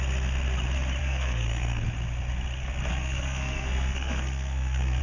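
Diesel engine of a Takeuchi TL126 compact track loader running steadily as the machine works with a bucket of broken asphalt, its note shifting about two seconds in and growing a little louder near the end.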